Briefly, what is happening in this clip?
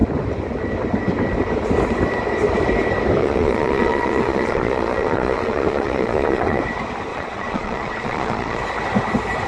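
Train running on rails.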